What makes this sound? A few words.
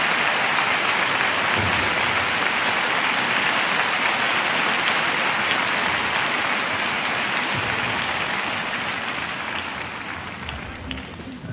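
crowd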